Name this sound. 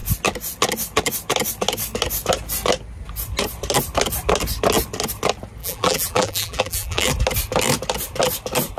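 spray bottle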